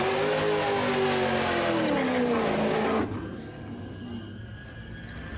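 A car doing a burnout: the engine is held at high revs, its pitch rising and then sagging, over the noise of spinning tires. It cuts off abruptly a little over two and a half seconds in, leaving a much quieter engine rumble.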